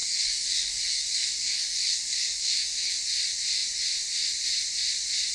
Ulupınar Mahallesi, Çıralı Yolu, Kemer/Antalya, Turkey - Cicadas daytime
Aylak Yaşam Camp, cicadas in daytime
28 July 2017, 12:18